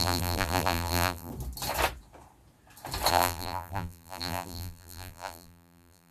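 Metal hoist chain rattling and clinking as it is worked by hand while the engine hangs from it, in two spells of about two seconds each with a short pause between.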